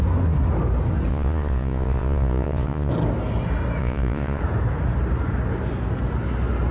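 Outdoor background noise: a steady low rumble under a faint even hiss, with no animal calls standing out.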